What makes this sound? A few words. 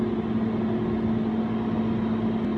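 machine hum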